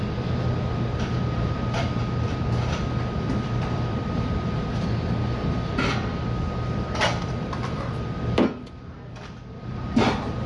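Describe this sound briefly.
A few sharp knocks and clatters of kitchenware handled on a stainless steel counter, among them a stainless steel mixing bowl being set down, over a steady machine hum.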